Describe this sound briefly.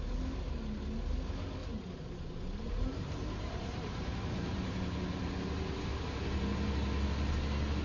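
Scania OmniLink CL94UA city bus engine heard from inside the cabin as the bus pulls away.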